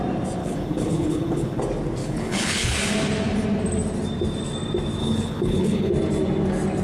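Marker pen writing on a whiteboard, faint: light ticks of the tip on the board with a thin squeak in the second half. About two and a half seconds in there is a short hissing rush of noise, the loudest sound.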